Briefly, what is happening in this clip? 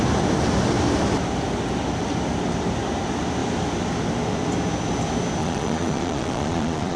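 Steady port background noise.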